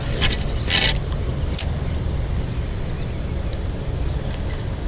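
A cast with a spinning rod and reel: a swish as the line goes out, a single sharp click about two seconds in as the bail snaps shut, then the reel's gears turning steadily as the line is wound in.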